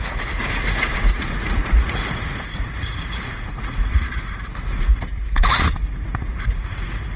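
Water rushing past the hull of a Farr 30 racing yacht under sail in choppy water, with wind on the microphone. Just under five and a half seconds in, a single loud bump against the camera.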